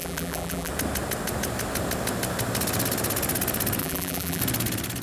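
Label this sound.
clicking mechanism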